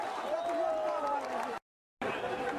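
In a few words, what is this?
crowd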